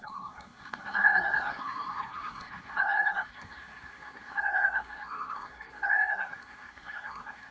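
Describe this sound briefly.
Common loons calling: wavering tremolo calls in irregular bursts.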